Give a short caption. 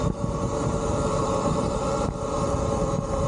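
Talaria Sting MX4 electric dirt bike cruising at road speed: heavy wind rumble on the microphone over a steady whine from the electric motor and drivetrain.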